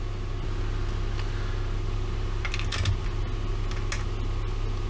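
A few scattered sharp clicks and taps from hands handling a plastic motorcycle dashboard panel and its wiring and bulb holders, mostly in the second half, over a steady low hum.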